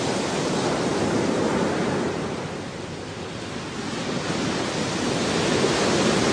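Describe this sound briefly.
Ocean surf and wind on the microphone.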